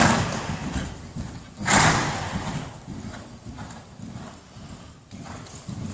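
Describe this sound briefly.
Pony's hooves thudding rhythmically in the soft sand footing of an indoor arena as it is ridden.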